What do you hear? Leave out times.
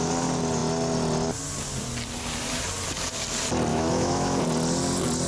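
Small engines of lawn power equipment running at high speed, with a steady engine pitch that wavers slightly. The level and pitch jump abruptly several times.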